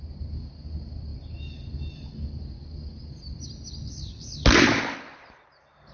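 One shot from a Rossi Circuit Judge, a .410 revolving carbine, firing a 3D-printed shot capsule about four and a half seconds in, its report trailing off over about half a second. Before it, faint high chirps over a quiet outdoor background.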